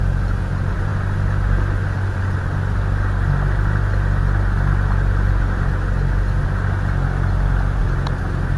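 A boat motor running steadily at an even, low hum, with a faint click about eight seconds in.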